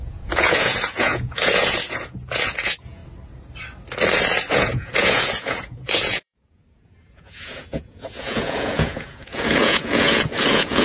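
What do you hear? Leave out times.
Hands squishing and kneading slime, with sticky squelches and crackling pops.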